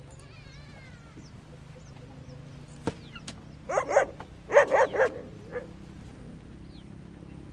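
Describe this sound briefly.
An animal calling.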